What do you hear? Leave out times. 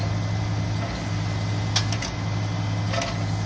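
2018 New Holland E30C mini excavator's diesel engine running steadily while its hydraulics work the boom, arm and bucket, the engine note swelling and dipping under the changing load. Occasional sharp metallic clanks come from the working machine.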